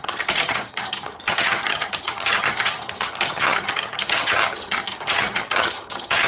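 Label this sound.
marble run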